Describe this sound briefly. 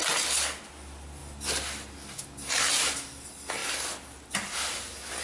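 A long metal spoon scraping and stirring through a tub of dry Epsom salt, sea salt and baking soda, mixing in ground turmeric.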